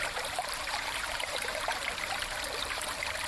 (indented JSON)
{
  "title": "乾溪, 成功里, Puli Township - Stream sound",
  "date": "2016-04-26 12:52:00",
  "description": "Stream sound\nBinaural recordings\nSony PCM D100+ Soundman OKM II",
  "latitude": "23.97",
  "longitude": "120.90",
  "altitude": "484",
  "timezone": "Asia/Taipei"
}